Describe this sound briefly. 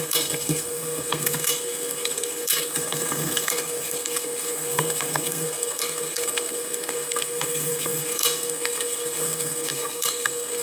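Chef's knife chopping partially frozen salmon on a wooden cutting board.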